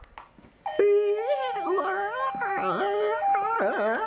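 Fire alarm speaker sounding a steady alert tone in repeated short stretches during a fire drill, with a man singing along without words, his voice sliding up and down around the tone's pitch. Both start suddenly about a second in and are loud.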